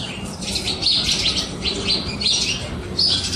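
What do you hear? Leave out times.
Birds chirping: many short, high chirps in irregular clusters.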